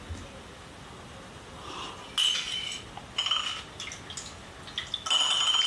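A metal spoon clinking against a ceramic coffee mug in a few ringing taps. There is a short pair about two seconds in, and a longer, louder run of clinks near the end.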